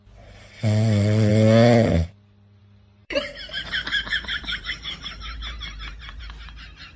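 Dog snoring: one long, deep snore about a second in. About three seconds in it gives way to a quieter, fast pulsing sound with a low rumble under it.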